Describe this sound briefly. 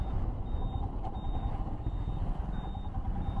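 Royal Enfield Himalayan's single-cylinder engine running steadily at road speed, heard from the rider's seat.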